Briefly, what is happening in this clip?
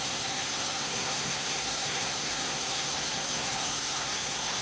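Bandsaw sawmill running steadily with a high whine, its blade sawing lengthwise through a teak log.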